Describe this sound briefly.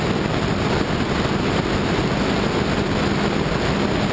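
Wind rushing over the microphone of a camera on a motorcycle at road speed, with the motorcycle's engine droning underneath at a steady cruise. It stays steady throughout, with no gear changes or shifts in speed.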